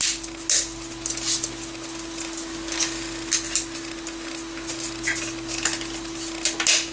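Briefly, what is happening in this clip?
Irregular light clicks and taps as a clear polycarbonate lens and black retaining rings are handled and fitted into an S10 gas mask's eyepiece, over a steady low hum.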